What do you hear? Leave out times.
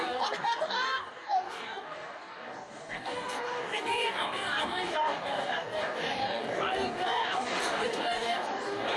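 Many voices talking over one another: crowd chatter in a busy restaurant dining room.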